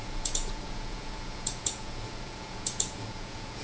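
Computer mouse clicking three times, about a second apart; each click is a quick press-and-release pair. A faint steady hum runs underneath.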